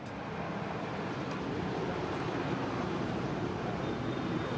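Steady city street traffic noise, a continuous rumble and hiss of vehicles, with a brief click right at the start.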